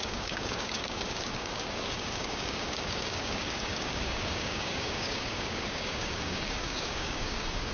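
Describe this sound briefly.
Steady rain falling, with distinct drops heard as scattered sharp ticks over an even hiss.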